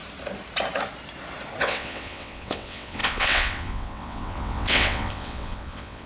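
Scattered light clicks and clinks of small hard objects being handled on a tabletop. The two sharpest come about three and a half and four and a half seconds in, with a low rumble between them.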